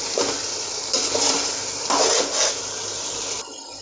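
A spoon stirring thick chicken masala in a large metal pot, sizzling faintly, with a few knocks and scrapes of the spoon against the pot. The masala has been fried until its oil has risen to the top, and the sizzle drops lower near the end.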